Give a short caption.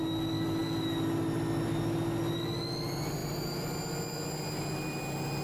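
Alexander Dennis Enviro200 bus heard from inside the passenger saloon, its diesel engine running under a loud, high turbocharger whine.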